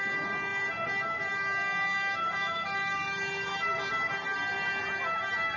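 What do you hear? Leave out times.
Fire engine siren sounding steadily, several held tones together.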